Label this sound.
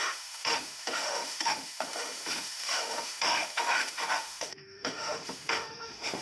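stirring in pan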